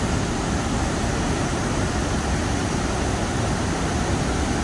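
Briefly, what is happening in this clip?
Athabasca Falls, the Athabasca River thundering over the falls and into its narrow gorge: a loud, steady rush of falling water.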